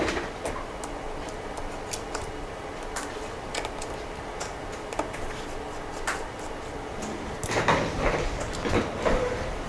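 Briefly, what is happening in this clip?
Scattered light clicks and ticks of small metal tools on an opened iPhone 6S: a precision screwdriver and tweezers working on its tiny screws and shield parts, with a few soft scrapes of handling.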